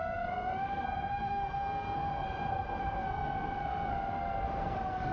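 Brushless motors and propellers of a Vortex 285 FPV racing quadcopter whining at a steady high pitch, heard from the camera on board. The pitch rises slightly about half a second in, holds, and eases slightly near the end as the throttle changes, over a low wind rumble.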